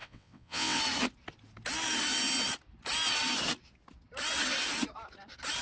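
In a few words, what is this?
drill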